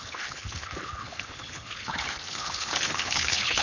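Water pouring and trickling from a drinking-water tap, growing louder over the last couple of seconds.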